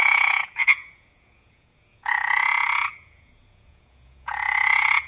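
A frog croaking three times, each croak lasting about three-quarters of a second, spaced about two seconds apart.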